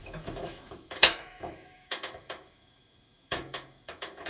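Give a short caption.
Knocks and clunks of gear being handled and put away.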